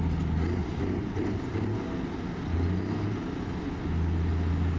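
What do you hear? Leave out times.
Heavy diesel construction machinery running, a loud deep engine drone that drops away briefly and comes back several times.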